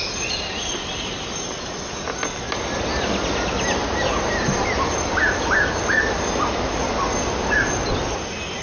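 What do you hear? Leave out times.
Woodland birds singing in scattered chirps and trills, over a high, evenly pulsed call that repeats the whole time. Low rumbling noise comes and goes beneath.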